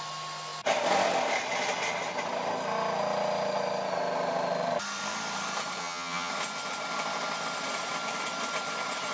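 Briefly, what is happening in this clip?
Table saw and shop vacuum running.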